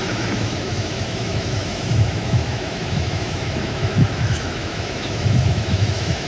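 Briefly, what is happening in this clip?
Outdoor field audio from the landing site.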